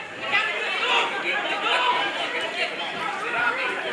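Chatter of several voices talking over one another, from spectators watching a football match.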